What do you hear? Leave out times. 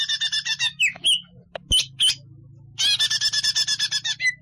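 Female greater green leafbird (cucak hijau) calling.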